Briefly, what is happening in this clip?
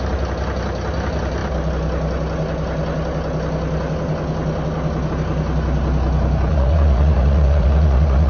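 Yanmar 6PHT turbocharged six-cylinder marine diesel running steadily, heard close up in the engine compartment.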